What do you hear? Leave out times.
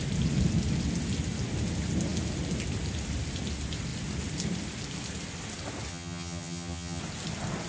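Steady rain falling, with thunder rumbling several times.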